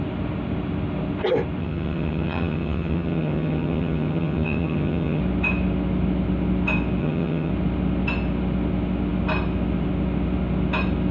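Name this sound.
hammer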